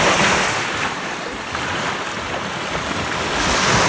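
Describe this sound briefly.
Small Lake Superior waves breaking on a sandy beach and washing back.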